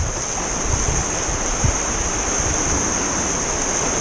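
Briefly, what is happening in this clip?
Sea surf washing against shore rocks.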